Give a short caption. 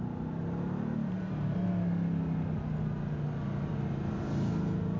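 Mercedes-AMG GT's V8 engine heard from inside the cabin, running steadily at low revs as the car drives slowly through traffic.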